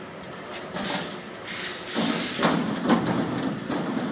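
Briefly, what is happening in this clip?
Spiked-chain log infeed conveyor of a plywood veneer line running, with irregular clanks and rattles over a steady mechanical running sound.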